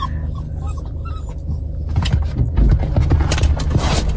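A dog whimpering faintly inside a parked car, then the car's door unlatching and swinging open about two seconds in with a thump, letting in outdoor noise and the rustle and scrabble of the dog moving on the seat.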